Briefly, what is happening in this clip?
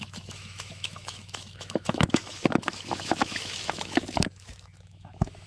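Water pouring from a plastic bottle into a stainless steel pot of dandelion heads and lemon slices, splashing and trickling onto the flowers, with irregular sharp clicks and crackles from the bottle.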